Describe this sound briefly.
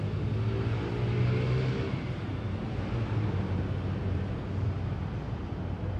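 Distant city traffic: a steady low rumble of vehicle engines.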